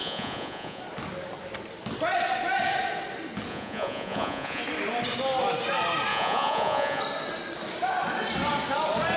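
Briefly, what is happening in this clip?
Live basketball game in an echoing gymnasium: spectators and players calling out over one another, with the ball bouncing on the hardwood court.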